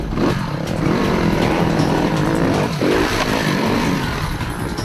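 Enduro dirt bike engine revving in bursts as it climbs over a log obstacle, with two sharp rises in pitch, about half a second and three seconds in, as the rider opens the throttle.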